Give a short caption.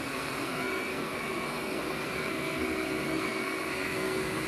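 Workhorse upright vacuum cleaner running steadily while being pushed over carpet: an even rush of air with a constant motor whine.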